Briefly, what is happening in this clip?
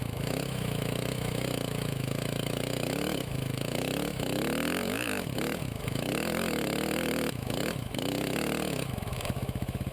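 KTM 450 single-cylinder four-stroke dirt bike engine heard close up from its rear fender, revving up and down as the bike rides a bumpy trail, with rattling and scraping from the ride.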